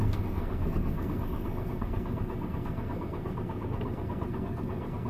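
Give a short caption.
Cabin sound of a 2008 Mitsubishi Fuso Aerostar PKG-MP35UM city bus with a manual gearbox.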